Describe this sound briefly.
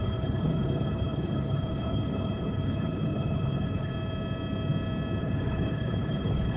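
Helicopter in flight heard from inside its cabin.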